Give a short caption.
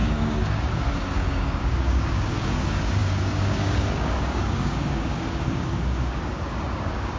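Diesel city buses running through a bus terminal, their engines steady and low under road traffic noise.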